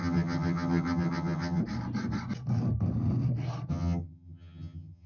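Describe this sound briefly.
Steel hand file sharpening a Lumag HC10 woodchipper blade clamped in a bench vise: rapid, steady rasping strokes of metal on metal.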